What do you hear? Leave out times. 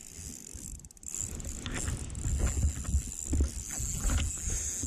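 Spinning fishing reel being cranked, its gears and rotor whirring steadily with scattered clicks, over a low rumble of handling noise on the microphone.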